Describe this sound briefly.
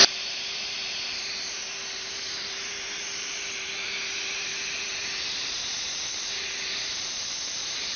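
Vacuum cleaner running steadily through a small homemade extension nozzle, sucking fluff out of a camera's mirror box.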